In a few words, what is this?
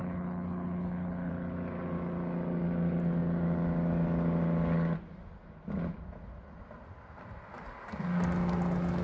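engine brake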